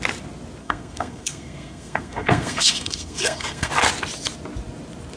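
Pages of a spiral-bound paper sketchbook being turned: a few light ticks, then paper rustling and swishing in a cluster through the middle, loudest between about two and a half and four seconds in.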